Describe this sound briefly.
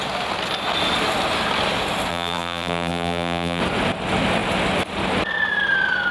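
Steady street noise of passing trucks and traffic at a roadworks site.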